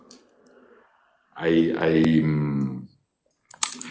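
A man's hesitant speech, a drawn-out "I, I" through a desk microphone, between short pauses, with a few sharp clicks just before he speaks again near the end.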